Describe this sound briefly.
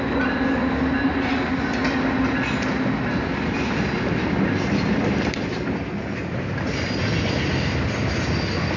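Norfolk Southern freight train approaching, its diesel locomotive's rumble slowly growing.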